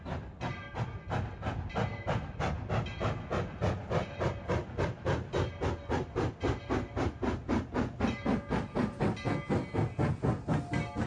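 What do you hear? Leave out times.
Tweetsie Railroad No. 12, a three-foot-gauge 4-6-0 steam locomotive, working past with its bell ringing in a steady rhythm.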